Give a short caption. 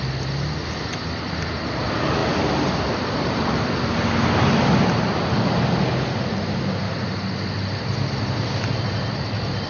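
Crickets chirring steadily at night, one constant high trill, over a low hum.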